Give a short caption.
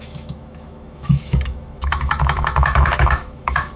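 Computer keyboard keys being pressed.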